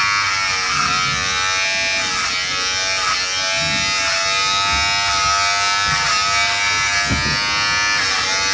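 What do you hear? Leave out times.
Electric hair clipper buzzing steadily while cutting a boy's short hair. The hum's pitch dips briefly now and then.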